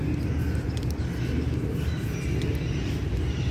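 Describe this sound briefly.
Steady low rumble of distant city traffic, with faint bird chirps scattered over it.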